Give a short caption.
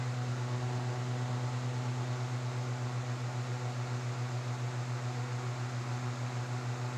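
Steady low hum of an electric appliance motor running in the room.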